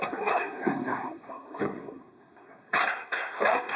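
Loaded barbell with bumper plates dropped onto a lifting platform about three seconds in: a sudden loud crash, then a couple of quicker knocks and clinks as the bar bounces and settles.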